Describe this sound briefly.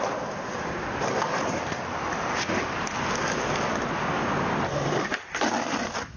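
Skateboard wheels rolling on concrete and asphalt, broken by many sharp clacks as the board's tail is popped and the board lands.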